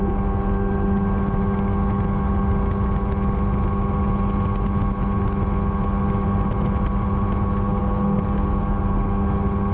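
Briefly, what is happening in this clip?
Mosquito XE285 ultralight helicopter's engine and rotor running steadily at climb power, heard from the cockpit as a loud, even drone with a strong low hum.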